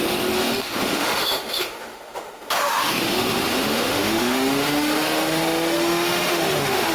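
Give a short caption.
Toyota 4K four-cylinder engine, just fitted with a Weber 32/36 DGV carburettor, firing and running on its first start after the carb swap.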